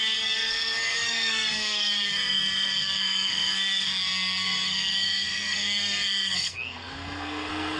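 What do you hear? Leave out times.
Small 3-inch angle grinder grinding the steel bayonet lug off an AR-15 barrel, a steady high whine with metal grinding.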